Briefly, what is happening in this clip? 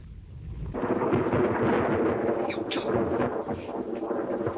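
Film soundtrack of a thunderstorm.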